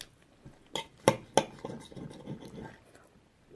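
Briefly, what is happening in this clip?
Knife and fork clinking and scraping on a ceramic plate while cutting a sausage, a few sharp clinks standing out, with chewing in between.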